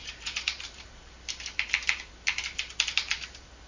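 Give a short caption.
Computer keyboard typing in quick runs of keystrokes.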